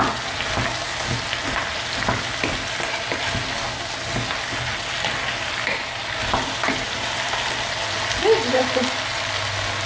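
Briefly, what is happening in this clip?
Diced vegetables sizzling steadily in olive oil in a pot while a wooden spatula stirs and scrapes them, with a few sharp knocks of the spatula against the pot.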